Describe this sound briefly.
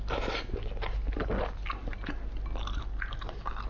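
Close-miked biting and chewing of a soft vegetable sausage with a translucent casing, filled with glass noodles and mixed vegetables. It makes irregular wet clicks and light crunches, over a steady low hum.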